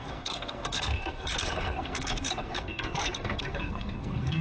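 Hand tools and bolt hardware clicking and clinking against the trailer's steel axle and frame while a Sumo Springs rubber bump stop is fastened. The clinks come irregularly, several in quick bunches.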